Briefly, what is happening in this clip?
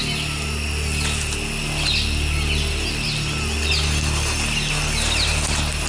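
Forest ambience: a steady high insect drone with scattered faint bird chirps and a low, slowly pulsing throb underneath.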